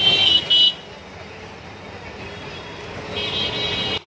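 A vehicle horn honks twice in quick succession, then traffic and engine rumble runs steadily with another, longer horn sounding near the end, heard from inside a vehicle on the road.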